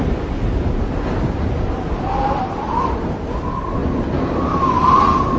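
A low, steady rumbling noise, with a faint wavering tone coming in about two seconds in and growing a little louder near the end.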